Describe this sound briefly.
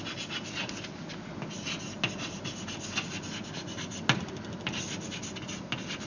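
Chalk writing on a blackboard: faint scratching strokes with many sharp little taps where the chalk meets the board.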